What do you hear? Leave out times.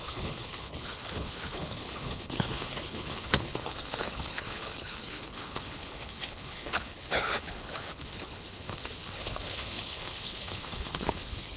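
Chicken skewers sizzling over glowing charcoal, a steady hiss with scattered small crackles and pops.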